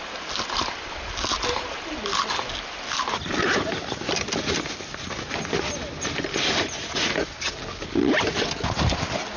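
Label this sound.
handling noise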